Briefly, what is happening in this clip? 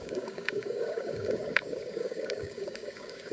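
Underwater ambience on a coral reef recorded by a submerged camera: a steady, muffled water noise with many sharp clicks and crackles scattered throughout.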